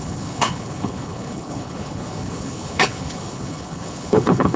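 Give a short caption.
A stainless steel mess tin and a folding knife handled on a wooden table: scattered clinks and knocks of metal on wood over a steady hiss.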